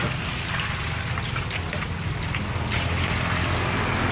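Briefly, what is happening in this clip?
Batagor sizzling and bubbling in a wok of hot frying oil, with occasional clicks and scrapes of a metal spatula and wire strainer against the wok, over a low steady hum.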